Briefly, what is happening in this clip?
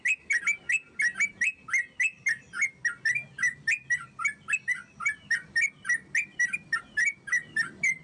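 Caged yellow-vented bulbul (trucukan) singing in full voice.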